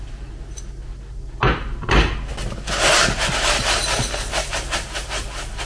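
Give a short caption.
Small handling noises in a small room.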